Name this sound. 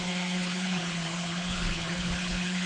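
locomotive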